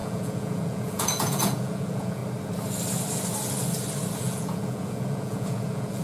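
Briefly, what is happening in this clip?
Light metal clinks of a stainless-steel bowl and mesh strainer being handled at the sink, a few times.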